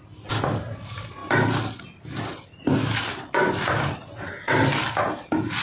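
Sliced onion, tomato and green chilli with chilli powder being stirred and tossed in a stainless steel bowl: a run of irregular scraping and rustling strokes against the bowl.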